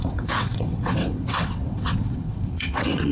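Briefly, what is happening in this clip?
Close-miked eating sounds of oat fufu and bitterleaf soup eaten by hand: wet chewing and mouth clicks coming irregularly, over a steady low hum.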